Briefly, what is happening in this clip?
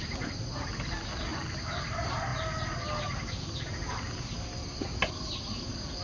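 Rural outdoor ambience with animal and bird calls and a steady high thin whine, under light scattered crackles of banana stalk and leaves being cut and handled.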